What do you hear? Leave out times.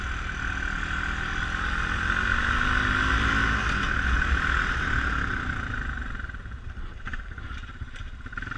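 ATV engine running under way over snow, its pitch rising and falling with the throttle.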